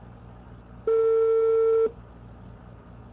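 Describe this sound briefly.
Telephone ringback tone on an outgoing call.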